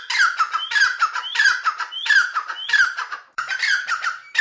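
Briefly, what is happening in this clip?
Grey francolin (teetar) calling.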